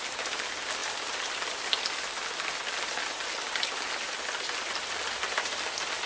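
Steady heavy rain: a dense, even hiss with many sharp raindrop ticks scattered through it. It fades in quickly at the start.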